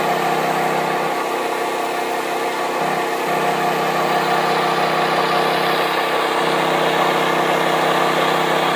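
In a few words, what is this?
engine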